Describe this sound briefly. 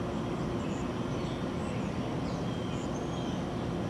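Outdoor ambience of birds chirping here and there, short high calls scattered throughout, over a steady low hum.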